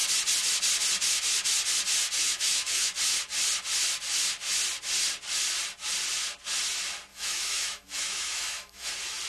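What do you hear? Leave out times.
A pair of wire brushes sweeping back and forth across a Remo snare drumhead in the 'windshield wiper' stroke.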